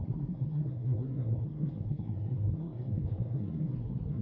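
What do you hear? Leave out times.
Steady low rumble of a jet airliner's engines and rushing air, heard inside the passenger cabin while the plane is on its approach to land.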